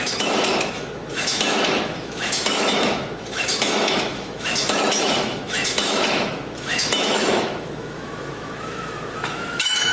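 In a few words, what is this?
power hammer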